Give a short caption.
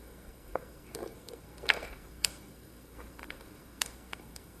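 Handling noises as a rubber fork boot is worked by hand onto a motorcycle front fork tube: irregular bursts of crinkling and rustling with small clicks, in several spells separated by quiet pauses.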